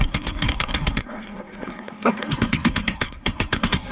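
Airsoft rifle firing on full auto in two rapid bursts: one of just over a second, then after a short pause another of about a second and a half.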